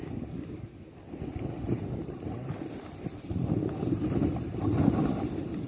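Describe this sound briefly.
Wind buffeting the microphone in uneven gusts while a snowboard rides down through deep powder, the board hissing faintly through the snow.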